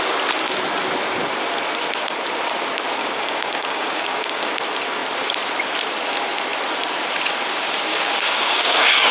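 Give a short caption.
Light rain pattering, with scattered sharp ticks of drops landing.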